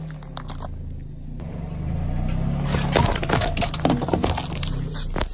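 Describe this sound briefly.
A car tyre rolls over plastic cups of cotton candy, crushing them with a run of crackles.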